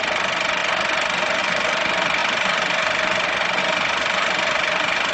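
Steady, loud hiss with a few faint steady tones running through it, unchanging throughout.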